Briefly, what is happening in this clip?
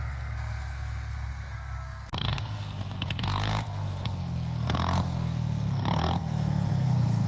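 Snowmobile engines across a string of short clips. A sled far off grows louder as it approaches, and a vintage snowmobile's engine runs and climbs in pitch.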